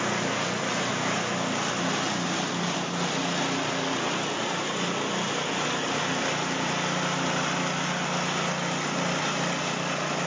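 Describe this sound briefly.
Small gasoline engine powering a motorized grape press, running steadily at an even speed with a lawn-mower-like drone.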